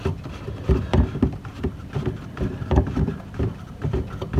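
Plastic pressure cap being screwed back onto a Chevy Volt's coolant reservoir, giving a scatter of small clicks and plastic scrapes as it turns.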